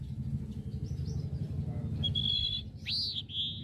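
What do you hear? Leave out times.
Caged tledekan laut singing phrases of short, quick chirps and whistled notes, with pauses between them.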